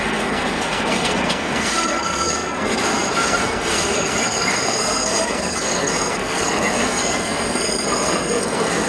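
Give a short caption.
New York City subway train running over a steel elevated structure: a steady rumble and rattle of wheels on track.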